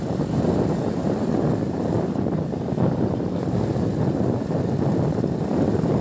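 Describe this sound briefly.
Steady, loud wind rumble buffeting a cellphone microphone on a moving motorcycle, mixed with the motorcycle's running and road noise.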